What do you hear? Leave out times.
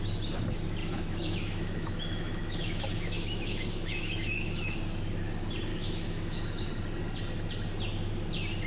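Forest ambience: repeated bursts of fast chirping calls over a steady high-pitched insect drone and a low hum.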